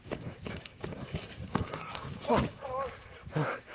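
Hurried running footsteps on forest ground and knocks from a phone jolting in hand. From about two and a half seconds in come a few short, breathless cries from the runners.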